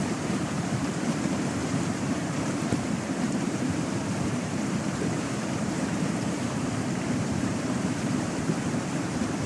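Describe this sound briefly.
Fast-flowing stream rushing over rocks in whitewater rapids, a steady, unbroken wash of water noise.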